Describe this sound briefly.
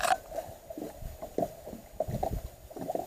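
Small waves lapping against a boat's hull in irregular soft pulses, with a couple of sharp knocks on the boat.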